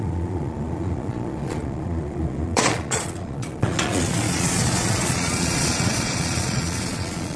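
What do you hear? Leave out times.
A few sharp clacks of metal glassworking tools.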